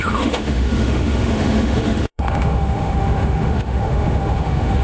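Cab noise of a DXC-class diesel-electric locomotive under way: a steady low engine rumble with running noise from the wheels and rails, heard from inside the cab. About two seconds in the sound cuts out for an instant, and after that a steady thin whine runs along with the rumble.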